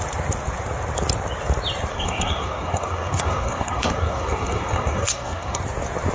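Small fire of bark and wood burning on a pot lid, crackling faintly with a few sharp pops; two louder pops come in the second half, a little over a second apart.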